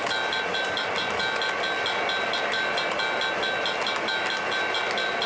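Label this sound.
model train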